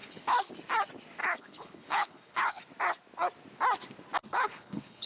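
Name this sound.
dog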